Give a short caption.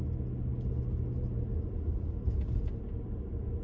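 Car driving, heard from inside the cabin.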